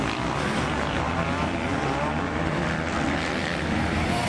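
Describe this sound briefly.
Motocross bike engines revving on a dirt track, the pitch climbing and dropping again and again as the riders open and close the throttle.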